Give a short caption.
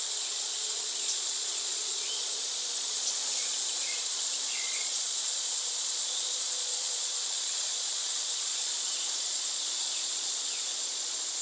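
Steady high-pitched chorus of summer insects such as crickets.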